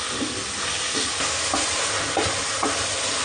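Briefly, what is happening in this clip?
Sliced onions and green chillies sizzling as they fry in oil in a pressure cooker pot, stirred with a wooden spoon that knocks against the pot at uneven intervals.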